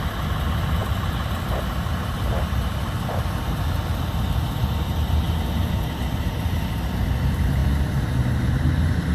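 Steady low rumble of a motor-vehicle engine, growing somewhat louder in the last few seconds.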